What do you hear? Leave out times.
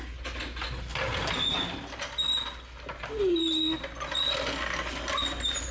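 Metal clanks and knocks with short high squeaks, repeated several times, as a VW Bay Window bus engine is pried loose and worked out of the bus with a steel bar.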